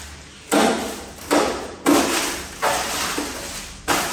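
Plastic stretch wrap being pulled and torn off a packaged worktop panel: about five sharp crinkling rips, each fading quickly.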